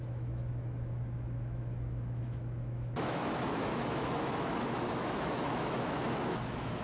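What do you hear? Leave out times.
Taiwan High Speed Rail train heard from inside a carriage.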